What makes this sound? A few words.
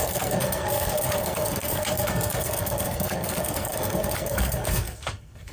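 spinner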